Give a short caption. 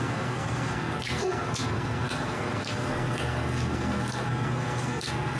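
People eating a meal of rice and stir-fried pork intestine: chewing and scattered clicks of utensils on plates, over a steady low background hum.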